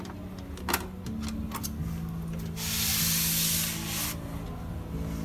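The stripped Epson LQ-310 dot-matrix printer chassis being slid and turned on its board: a harsh, noisy sliding sound lasting about a second and a half, a little past the middle, after a couple of light clicks.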